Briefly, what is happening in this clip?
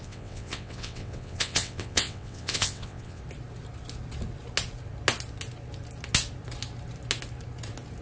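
Wood fire crackling in a fireplace, with irregular sharp pops, some much louder than the rest, over a steady low hum.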